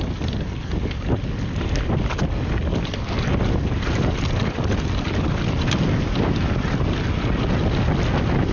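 Wind rushing over the microphone of a downhill mountain bike racing down a dirt trail, with steady tyre noise and scattered sharp knocks and rattles from the bike over rough ground.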